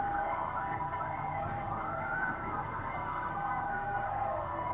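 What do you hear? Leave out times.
Several police vehicle sirens wailing at once, their rising and falling tones overlapping.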